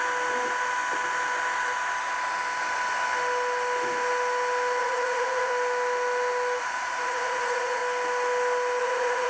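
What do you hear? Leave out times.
Black & Decker RTX rotary tool running steadily with a high whine, spinning a length of black 2.85 mm PLA filament pressed along a seam between two PLA prints: friction welding, the heat of the spinning filament melting it into the joint.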